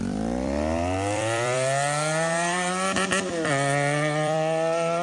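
Sport motorcycle accelerating hard away, its engine note rising steadily for about four seconds, then a burst of crackles and a drop in pitch as it shifts up, before climbing again more slowly.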